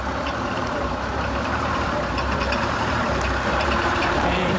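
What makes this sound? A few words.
bus engine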